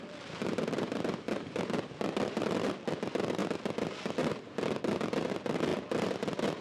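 Fireworks display at full intensity: a rapid, near-continuous run of overlapping bangs and crackles from bursting aerial shells, with hardly a pause.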